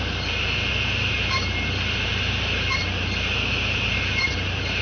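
Table saw running steadily while maple and black walnut stock is crosscut into small blocks on a sled. A short knock comes about every one and a half seconds, four times, as each block is cut off.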